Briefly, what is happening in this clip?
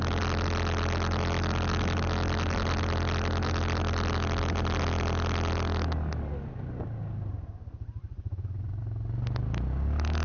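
Yamaha Rhino side-by-side's single-cylinder engine held at high revs while spinning donuts on snow.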